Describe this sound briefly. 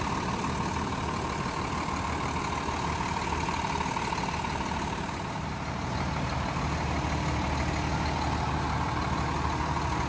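Hino J08E inline-six turbo diesel of a medium-duty box truck idling steadily, heard with the hood tilted open.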